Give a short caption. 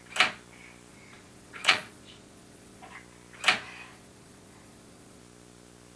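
Electric typewriter keys struck one at a time by a child slowly typing her name.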